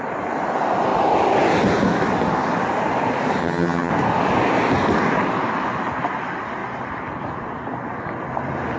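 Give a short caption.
Street traffic: cars passing one after another, their tyre and engine noise swelling and fading.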